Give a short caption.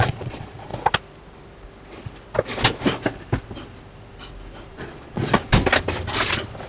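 Intermittent clicks, taps and rustles of hands at work: a plastic pie press being opened and shut and pastry pasties being set down on a metal baking tray, in scattered clusters with short quiet gaps.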